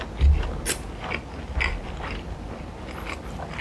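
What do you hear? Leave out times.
People chewing food at a meal, heard as about ten soft, short mouth clicks and smacks at irregular intervals, with no talking.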